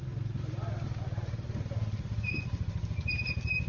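A small engine running nearby with a fast, even pulse, growing gradually louder, with faint voices behind it and a thin high tone coming in about halfway through.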